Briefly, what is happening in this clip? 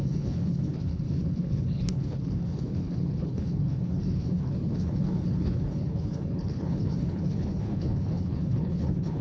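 Airbus A321-200 jet engines at takeoff power, heard inside the cabin as a loud, steady, deep rumble with a faint hum above it.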